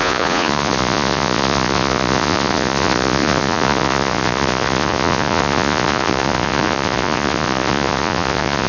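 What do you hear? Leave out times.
Fast mountain river running over rocks: a loud, steady rush of water with no breaks.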